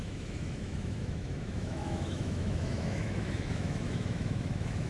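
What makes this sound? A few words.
road traffic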